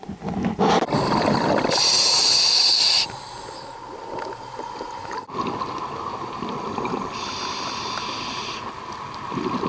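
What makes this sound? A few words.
scuba regulator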